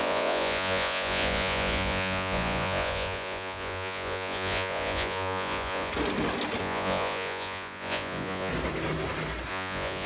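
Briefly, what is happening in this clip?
Electric O-gauge toy trains running on three-rail track: a steady mechanical whirring of the motors and wheels.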